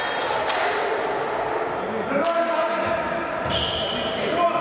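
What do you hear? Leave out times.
Indoor basketball game: a basketball bouncing on the gym floor as players dribble, with voices in the echoing hall throughout.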